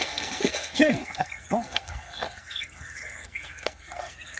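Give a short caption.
Water buffalo grazing close by.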